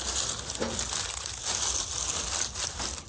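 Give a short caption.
Dry fallen leaves crackling and rustling as they are stepped on and a wire cage trap is shifted among them.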